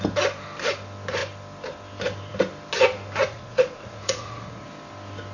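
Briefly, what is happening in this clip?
Metal spoon scraping and pressing carrot pulp against a stainless steel mesh sieve to force the juice through.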